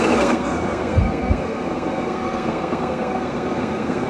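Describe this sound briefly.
Shark Matrix robot vacuum's suction motor and brushes running with a steady whine as it manoeuvres back onto its dock.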